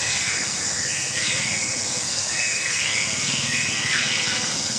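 Outdoor ambience: a steady high hiss with scattered short bird chirps.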